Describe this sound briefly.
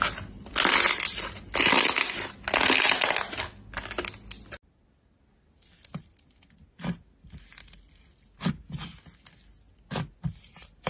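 Hands pressing and pulling thick slime.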